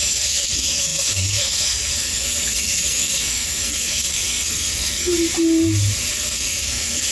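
Kitchen faucet running steadily into a plastic colander as raspberries are rinsed under it, with a brief low knock about five and a half seconds in.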